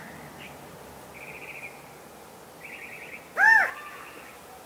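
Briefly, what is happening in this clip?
California quail calling.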